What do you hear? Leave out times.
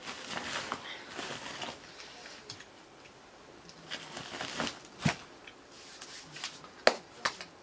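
Hands eating rice from steel plates.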